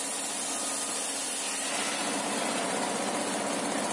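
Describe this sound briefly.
Engine-driven circular saw bench running steadily while its blade rips a long timber plank lengthwise into boards, the engine's even drone under the high hiss of the cut.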